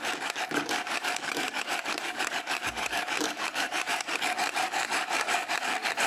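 Toy Black+Decker hand mixer running, its plastic beaters spinning in play dough, giving a steady whirr with a fast, even rattle.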